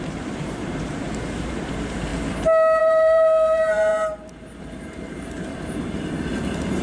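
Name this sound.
diesel locomotive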